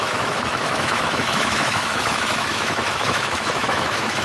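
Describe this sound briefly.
Kubota RK70 hand tractor's single-cylinder diesel engine running steadily as the machine works through a flooded rice paddy.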